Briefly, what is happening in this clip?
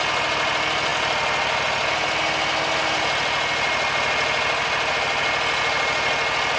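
Machinery engine running steadily, with a long stretch of loud gritty hiss as sand and gravel pour from a telehandler bucket into a mixer hopper.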